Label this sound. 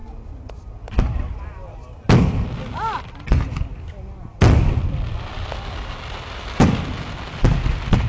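fireworks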